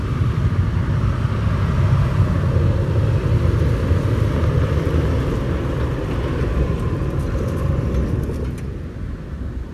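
Toyota 4Runner's 4.0-litre V6 engine running at low revs as the SUV crawls out of a rutted ditch and passes close by, growing louder as it nears. A few sharp clicks come shortly before the end.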